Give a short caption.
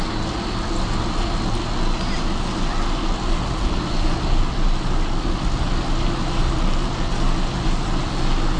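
Steady wind rush on the microphone and rolling noise of a bicycle riding along a smooth asphalt path, with a steady low hum underneath.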